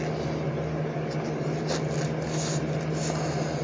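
Steady low hum with even background noise, typical of a fan or similar appliance running in a small room, with a few faint rustles.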